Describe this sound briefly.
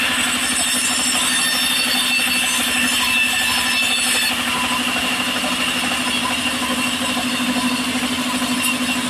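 Engine-driven sawmill saw running steadily with a constant hum while a wooden plank is pushed through the blade.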